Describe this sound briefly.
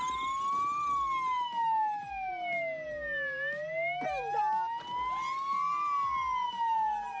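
Police-style siren wailing.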